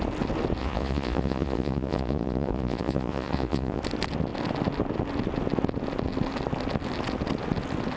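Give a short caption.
Wind buffeting the microphone of a bicycle-mounted camera while riding, over steady road and tyre noise, with scattered small clicks and knocks throughout.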